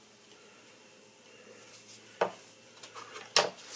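Small tools being handled at a fly-tying bench: two short, sharp clicks about a second apart, the second a little louder, with a few faint ticks around them.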